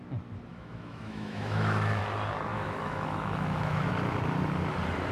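Motor scooters passing close by on the road, their small engines running. The sound swells about one and a half seconds in and stays loud.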